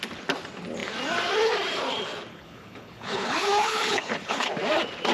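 Retractable awning being pulled out from its roller along the roof edge of a cargo-trailer camper. There are two stretches of rushing, squeaking noise with a short pause between them, and scattered clicks and knocks of the metal arms before and after.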